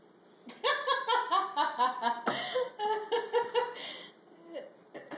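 A burst of laughter: a quick run of 'ha-ha' pulses lasting about three and a half seconds, then a few shorter laughs, the last one falling in pitch.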